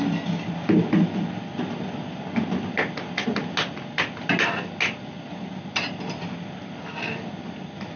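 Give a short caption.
A metal utensil clanking and scraping against a steel cooking pot.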